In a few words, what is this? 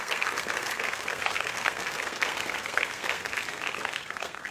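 audience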